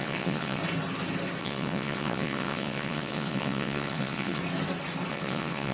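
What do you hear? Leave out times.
Bath tap running: a steady stream of water pouring into a partly filled bathtub of foamy water.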